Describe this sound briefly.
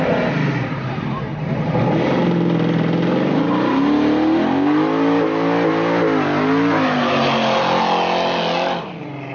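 First-generation Mercury Cougar's V8 revving hard.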